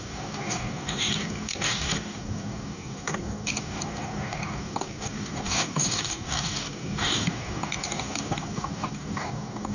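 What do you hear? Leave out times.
Small plastic building bricks clicking and rattling as hands rummage through a loose pile of pieces and press bricks onto a plastic baseplate.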